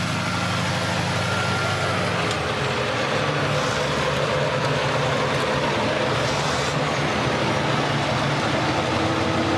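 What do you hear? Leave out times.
The giant ACCO crawler bulldozer, driven by two Caterpillar diesel engines, running steadily and loudly as it moves on its steel tracks.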